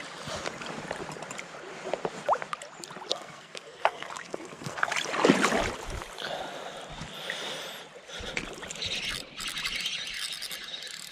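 Shallow river water splashing and sloshing around a landing net as a brown trout is let go, with short knocks and rubbing of the net and rod, and a louder splash about five and a half seconds in.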